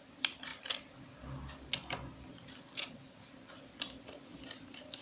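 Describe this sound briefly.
Computer keyboard keys being pressed one at a time: about a dozen faint, separate keystroke clicks at uneven intervals as code is typed.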